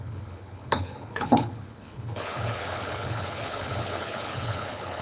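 Two short knocks of a spatula against the cooking pot. Then, about two and a half seconds in, boiling water starts pouring steadily into the pot of half-cooked spiced rice and vegetables.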